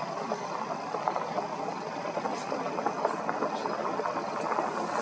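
Steady rushing background noise with scattered faint ticks.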